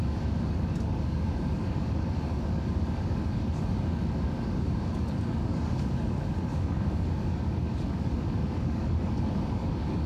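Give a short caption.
Steady airliner cabin noise after take-off: a deep, even drone of the jet engines and the rushing airflow, with a few faint steady tones above it.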